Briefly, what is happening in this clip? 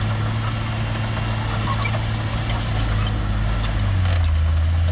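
Shantui crawler bulldozer's diesel engine running steadily, with light clicking throughout.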